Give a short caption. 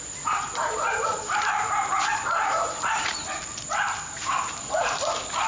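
Dogs barking in a string of short, quick barks.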